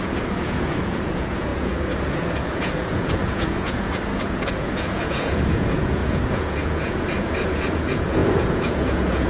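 A pen scratching across the surface of a mask in many short, irregular strokes, over a steady low rumble.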